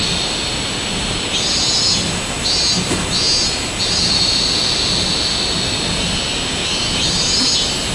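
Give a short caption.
Robust cicadas (minmin-zemi) singing.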